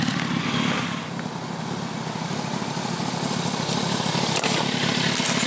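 Sport motorcycle engine running at low revs, easing off about a second in and then building again. A few sharp clicks sound in the second half.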